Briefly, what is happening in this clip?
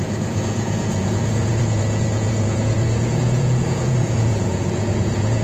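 Volvo B9TL double-decker bus's diesel engine heard from inside the cabin. It idles.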